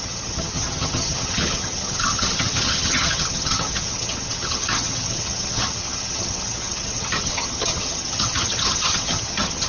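A dog nosing through a plastic chocolate-box tray for food pieces: scattered light clicks and rustles of the plastic tray, at irregular intervals.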